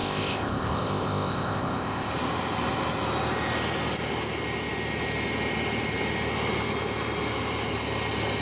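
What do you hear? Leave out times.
BMW E46 engine idling after a cold start, with its electric secondary air (smog) pump running as a steady drone over it; the pump is working as it should.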